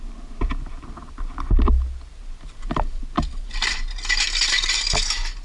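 Handling noise from a body-worn action camera and the rider's gear while walking up to a dirt bike: scattered clicks and knocks, a heavy thump about one and a half seconds in, and a rustling hiss for a second or two later on. The bike's engine is not running.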